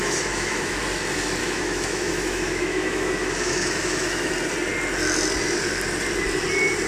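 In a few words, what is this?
reversing beeper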